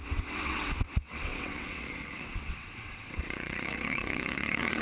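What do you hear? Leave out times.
Dirt bike engine on a motocross track, revving up and down repeatedly as the rider accelerates and backs off. It is heard through a helmet-mounted camera, with steady wind rush on the microphone and frequent sharp knocks from bumps and flying dirt.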